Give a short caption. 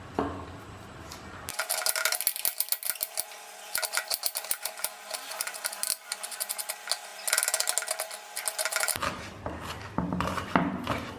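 Kitchen knife chopping a red onion on a wooden cutting board: a few single knocks.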